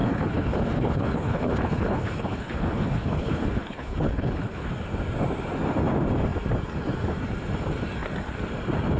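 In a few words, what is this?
mountain bike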